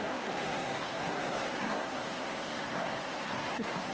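Shallow mountain river rushing steadily over rocks as men wade through it, with a couple of short knocks near the end.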